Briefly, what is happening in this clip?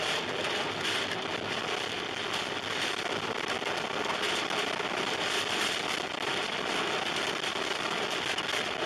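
Storm rain pelting a moving car, heard from inside the cabin: a loud, steady rush of driving and rain noise thick with many small sharp impacts on the body and windshield.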